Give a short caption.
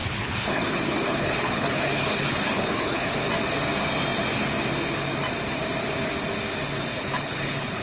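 Steady city street traffic noise with a low engine hum from passing vehicles.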